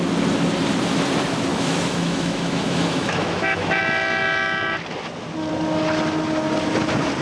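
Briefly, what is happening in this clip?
Multi-outboard center-console boats running hard through choppy water: a steady engine drone mixed with the hiss of hull spray and wave wash.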